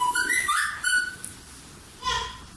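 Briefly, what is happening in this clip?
Bird chirping.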